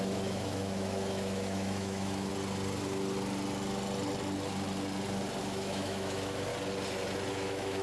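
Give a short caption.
Honda HR194 walk-behind mower's four-stroke engine running at a steady speed while cutting grass.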